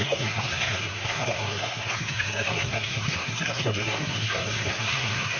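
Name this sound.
tap water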